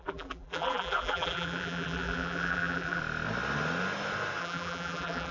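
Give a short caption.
Audi TT's TFSI turbocharged four-cylinder petrol engine being started.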